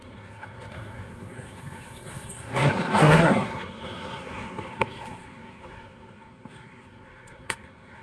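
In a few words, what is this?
phone cover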